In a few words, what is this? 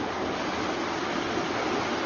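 stream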